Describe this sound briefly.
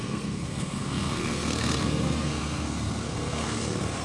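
Steady engine drone.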